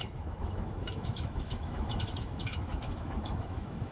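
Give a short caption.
Sharp metal clicks as a padlock is handled and fitted to the hasp at the base of a steel parking bollard.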